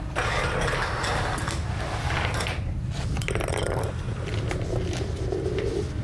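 A drinking glass knocking and rolling on a wooden floor, after a stretch of rustling, over a steady low hum.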